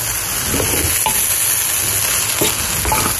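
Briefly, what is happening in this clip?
Basmati rice with whole spices frying in a metal pot, sizzling while a wooden spatula stirs it, with many short scrapes and ticks of the spatula and grains against the pot.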